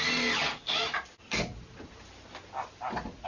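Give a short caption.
Domestic hens clucking.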